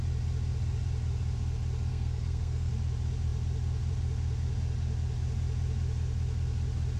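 Chevrolet Silverado pickup's engine idling steadily, heard close up in the open engine bay, with the alternator charging at about 14 volts.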